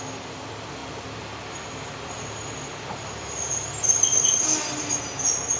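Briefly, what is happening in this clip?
Train wheels squealing against the rails as a diesel train moves through the station.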